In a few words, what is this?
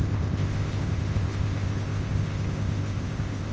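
combine harvester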